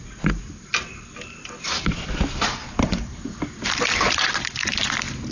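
Handling noise around the truck's firewall: scattered light clicks and knocks, then a stretch of dense crackling and rustling about four seconds in, as a hand moves the corrugated plastic wiring loom.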